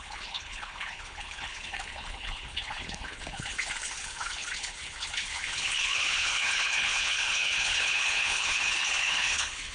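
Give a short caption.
Water trickling and dripping through a pump-fed sponge irrigation rig.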